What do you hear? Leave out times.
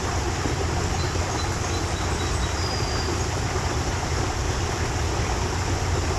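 Steady rushing of running water from a small aviary stream, an even noise with a low rumble underneath that does not change.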